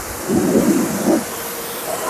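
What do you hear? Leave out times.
Pressure washer spraying a steady jet of water, rinsing soap foam off a car's bodywork, the hiss swelling and easing as the spray moves across the panels.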